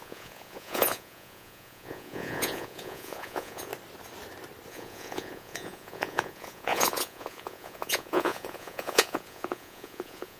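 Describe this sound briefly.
Hands handling old rubber gas masks: irregular rustling, creaks and light taps and knocks as the masks are turned over and set down on a cloth-covered surface.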